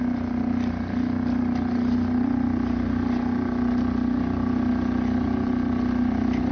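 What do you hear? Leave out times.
Small outboard motor running at a steady speed, a constant pitched hum.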